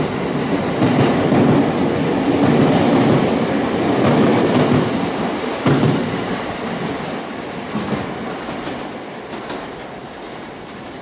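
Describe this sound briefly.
Sotetsu 10000 series electric train running through the station at speed without stopping, wheels clattering over the rail joints.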